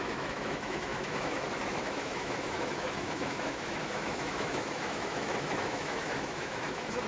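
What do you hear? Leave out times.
Very heavy rain pouring steadily, an even, unbroken hiss of falling water.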